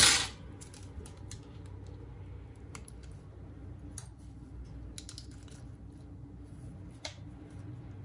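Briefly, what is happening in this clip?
Small hand tools and phone parts clicking, tapping and clattering on a workbench during smartphone repair.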